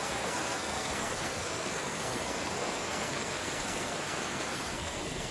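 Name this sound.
stream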